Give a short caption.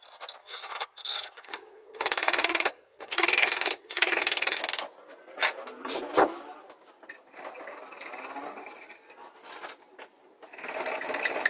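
Wood chisel snapping out the thin leaves of timber left between saw kerfs in a beam: a quick, irregular run of sharp cracks and clicks as the slivers break off.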